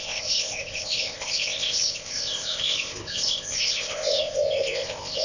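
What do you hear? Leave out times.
Many small birds chirping continuously, with a lower, softer call repeated in quick runs underneath.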